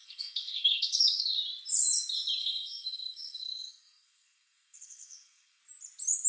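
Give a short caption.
Songbirds singing and chirping in high, thin warbling phrases and whistles that come and go in bursts, with a couple of short lulls.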